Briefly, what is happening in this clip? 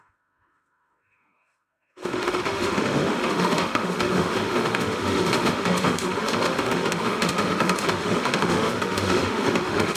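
Electric blender motor running under load as it blends milk, ice, sapodilla and dates.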